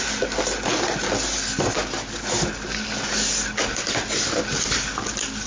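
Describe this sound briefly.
Hands handling a cardboard box and lifting a magazine out of it: irregular rustling of paper and cardboard with scattered small knocks and clicks.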